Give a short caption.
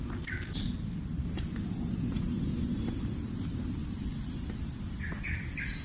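Birds chirping over a steady high-pitched insect drone.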